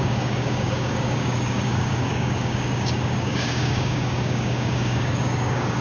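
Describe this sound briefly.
Steady motor-vehicle and traffic noise: a constant low hum under an even wash of road noise, with a few faint clicks.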